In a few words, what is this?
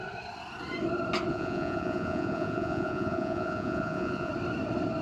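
propane burner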